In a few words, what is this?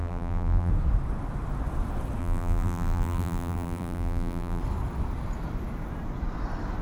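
road traffic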